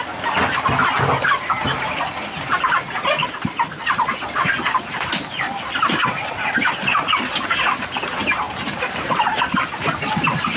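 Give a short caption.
A large flock of white broiler chickens clucking and calling continuously, many short overlapping calls with a few sharp clicks among them.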